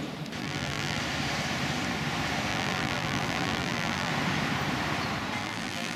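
Steady low rumble and hiss of background noise, even throughout with no distinct events.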